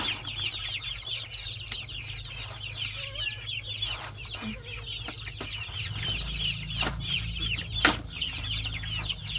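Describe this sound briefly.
A crate of young chicks peeping continuously in a dense chorus of short high chirps.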